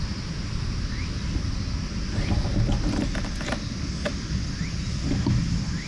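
Outdoor ambience: a steady low rumble and a high steady hiss, with a short rising chirp repeating about once a second. A cluster of light clicks and knocks comes near the middle, and one more near the end.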